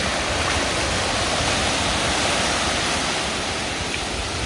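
Small waves breaking and washing up in shallow surf, a steady rushing noise, with a low rumble of wind on the microphone.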